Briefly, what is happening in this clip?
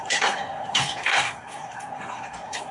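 Steel clock mainspring and a tape measure clicking and rattling in irregular short bursts as the spring is unwound and measured.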